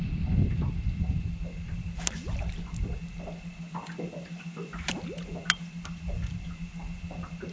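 Water dripping and splashing, with a few sharp clicks about two and five seconds in, over a steady low hum and a faint steady high whine.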